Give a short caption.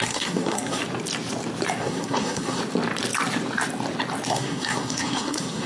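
Close-up eating sounds of two people eating cauliflower-stuffed parathas with curd: chewing, biting and lip-smacking, with many sharp, irregular clicks throughout.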